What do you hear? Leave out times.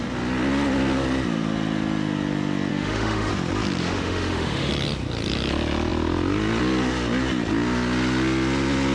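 Dirt bike engine revving up and down under throttle, its pitch rising and falling again and again.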